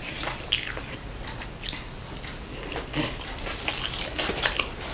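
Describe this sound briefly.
A person chewing food close to the microphone, with fingers mixing and pressing rice on a plate: a steady run of small irregular clicks and mouth sounds.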